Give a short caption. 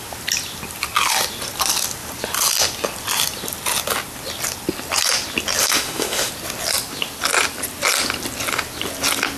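A person biting and chewing fried pork skin (chicharrón) topped with guacamole close to the microphone.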